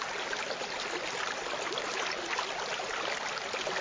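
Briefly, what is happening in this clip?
Running water: a steady, even rush with fine crackle, unchanging throughout.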